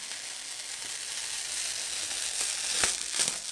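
Dried gold peel-off face mask film being pulled away from the skin: a steady fine crackling, with a few sharper snaps about two and a half seconds in.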